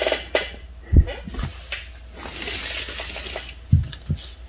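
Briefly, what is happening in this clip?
Handling sounds at a calligraphy desk.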